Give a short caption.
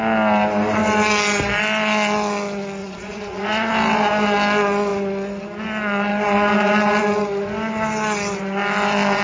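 A stream of BTCC touring cars, with turbocharged 2.0-litre four-cylinder engines, passing one after another through a chicane.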